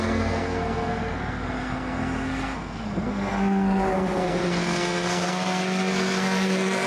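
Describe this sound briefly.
Historic racing car engines at race speed.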